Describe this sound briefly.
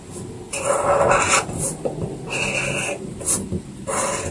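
Black marker drawing outlines on a sketchbook page: a faint run of short, irregular strokes of the tip rubbing across the paper, with brief pauses between them and a few longer strokes.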